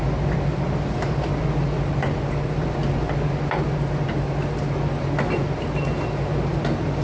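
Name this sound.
brake parts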